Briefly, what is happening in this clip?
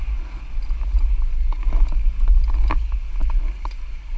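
Wind buffeting the rider's camera microphone with a heavy, uneven rumble, over the rattle and clatter of a Santa Cruz Nomad mountain bike descending a rough trail at speed. Irregular knocks and clicks come through as the tyres and suspension hit rocks and roots.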